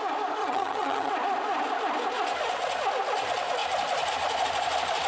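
Starter motor cranking a freshly rebuilt Lada carbureted four-cylinder engine over before it catches, its whine wavering up and down in a fast steady rhythm and slowly getting louder.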